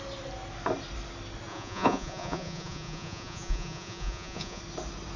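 Light knocks and clatter of cookware being handled, eight or so separate strokes spread over a few seconds, the loudest about one and a half seconds in, over a faint steady hum.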